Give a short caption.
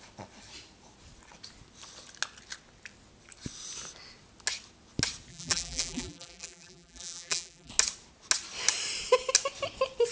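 A small dog's claws clicking and tapping on a wooden tabletop as it paws and noses at a bone-shaped dog biscuit, with short sniffs.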